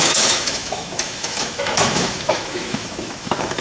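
Scattered knocks, thumps and scuffs of people and objects moving about on a dark stage. The loudest knock comes just after the start, with smaller ones near two and three and a half seconds in.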